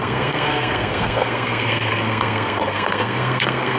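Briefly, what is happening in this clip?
A steady low engine hum of a motor vehicle running nearby.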